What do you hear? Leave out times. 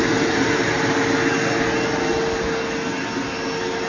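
Bissell PowerForce bagged upright vacuum cleaner (model 3522-1) running on carpet.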